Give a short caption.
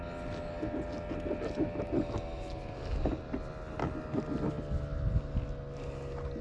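Steady drone of an engine running.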